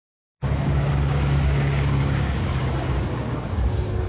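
Loud, steady engine noise with a low hum, starting abruptly about half a second in.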